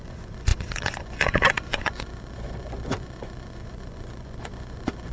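Plastic Lego pieces clicking and knocking together as the model is handled: a quick clatter of sharp clicks about a second in, then a few faint single clicks.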